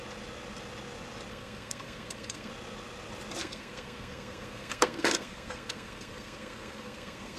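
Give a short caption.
A few light metallic clicks and taps of small carburetor parts being handled and fitted while metering rods go back into an Edelbrock 1406 carburetor.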